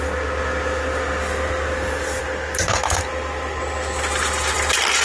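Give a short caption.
Brass rifle cases clinking and clattering as a Dillon case feeder tumbles them and they drop through a case annealer into a catch box, over a steady machine hum. The clatter comes in bursts.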